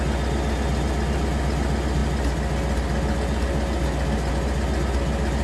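Supercharged 312 cubic inch V8 of a 1957 Ford Thunderbird F-code idling steadily, heard at the exhaust outlets in the rear bumper.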